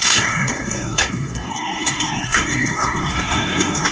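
Knife cutting through a steamed gram-flour slab and knocking against the steel plate beneath it: one sharp knock just after the start, then a couple of lighter clicks. A faint wavering pitched sound sits in the background through the second half.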